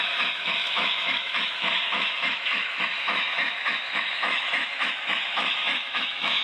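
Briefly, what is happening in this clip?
Lionel Berkshire O gauge model steam locomotive's RailSounds system playing steady steam chuffing, a fast even beat of puffs over a constant hiss, as the engine runs.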